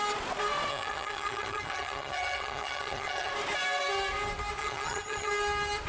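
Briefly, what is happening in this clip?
A convoy of lorries passing with many truck horns blowing: long, overlapping blasts of different pitches, one held almost throughout, over the rumble of diesel engines.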